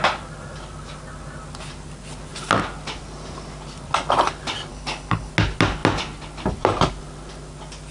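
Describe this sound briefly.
Small hand tools, pliers and side cutters, clicking and tapping on a workbench while tiny rivets are handled and trimmed. The sharp clicks come scattered.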